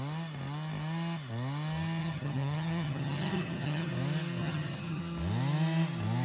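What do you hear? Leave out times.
Stihl MS 881 two-stroke chainsaw revving up and cutting through a thick log at full throttle, its pitch wavering under load in the wood.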